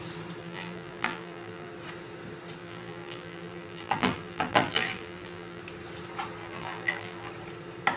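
A spoon stirring amchur powder into water in a metal pan: liquid swishing, with several sharp clinks of the spoon against the pan, a cluster of them near the middle.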